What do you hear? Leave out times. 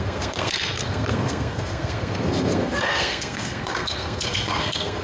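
Tennis rally on a hard court: a serve.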